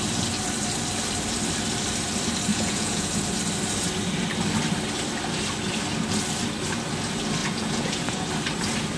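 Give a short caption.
Kitchen faucet running into a stainless steel sink, the stream splashing over hands being rubbed and rinsed under it.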